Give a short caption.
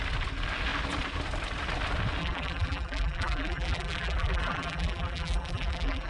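Mountain bike riding fast over a rocky trail: tyres crunching and crackling over gravel and rocks, the bike rattling, with a steady low rumble of wind on the microphone.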